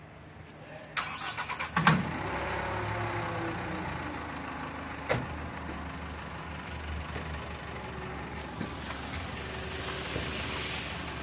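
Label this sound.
truck engine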